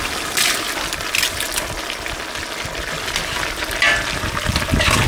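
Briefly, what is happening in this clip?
Squid and meat sizzling in a large aluminium pot as a long metal ladle stirs them, the ladle clinking against the pot several times.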